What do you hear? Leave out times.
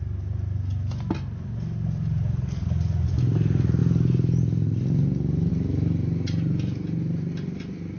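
A small engine running steadily.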